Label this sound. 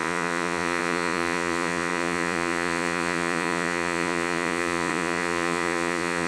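blender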